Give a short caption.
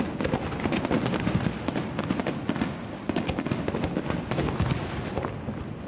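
Aerial fireworks display: a dense, nearly unbroken run of shell bursts, bangs and crackling.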